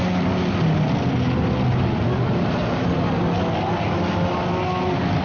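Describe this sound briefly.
A field of enduro stock cars racing around a dirt oval, many engines running at once, their pitch rising and falling as cars accelerate, lift and pass.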